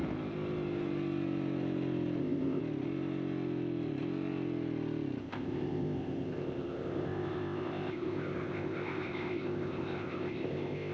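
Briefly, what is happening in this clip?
Yamaha YFZ450R quad's single-cylinder four-stroke engine being ridden hard. Its pitch climbs and drops again and again as the throttle is worked and gears change.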